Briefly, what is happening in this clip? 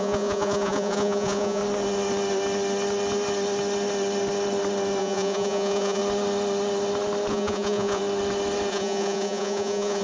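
RC model boat with an OS nitro engine and four 90 mm ducted fans, running at a steady pitch.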